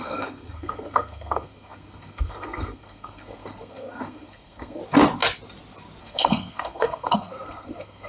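Small metal clicks and taps as tools and fingers handle a brass Mauthe chime clock movement, coming at irregular intervals, with a sharp pair of clicks a little past five seconds in.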